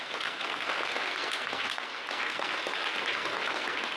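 Audience applauding: many hands clapping in a dense, steady applause.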